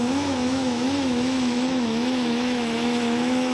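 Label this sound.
pulling truck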